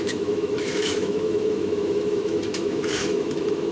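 Steady low mechanical hum, with a few brief crinkles of aluminium foil about a second in and again near three seconds.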